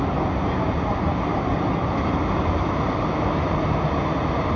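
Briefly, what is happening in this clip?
Montreal metro MR-73 rubber-tyred train running through the tunnel, heard from inside the car.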